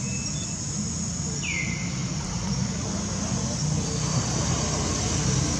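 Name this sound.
vehicle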